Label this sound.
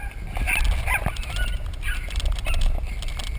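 dog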